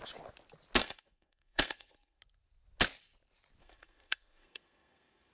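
Three shotgun shots in quick succession, the second under a second after the first and the third just over a second later, followed by a couple of fainter sharp clicks.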